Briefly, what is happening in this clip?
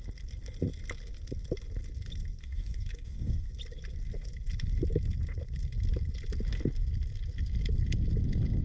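Muffled underwater sound recorded while snorkeling: a dense low rumble of moving water with scattered faint clicks.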